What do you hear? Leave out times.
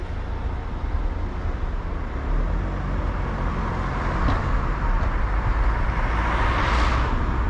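Road noise of a car being driven.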